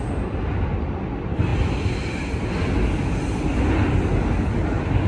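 A 2023 Kawasaki R211A subway train running at express speed between stations: a steady, loud rumble of wheels on rail, growing hissier about one and a half seconds in.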